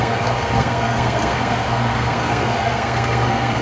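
A steady low mechanical hum of room background noise, with a couple of faint ticks about a second in.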